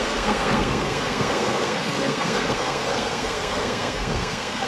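Heavy cyclone rain with runoff pouring down a rocky hillside: a steady rushing hiss.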